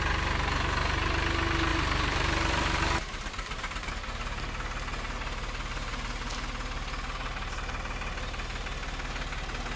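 Hattat 4x4 tractor's diesel engine running hard, then dropping abruptly to a quieter, lower running about three seconds in, and carrying on steadily.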